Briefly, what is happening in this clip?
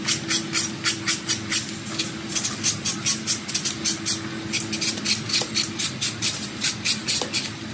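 Hand-held julienne peeler scraping down a peeled green mango in rapid repeated strokes, cutting it into thin shreds that fall into a plastic colander.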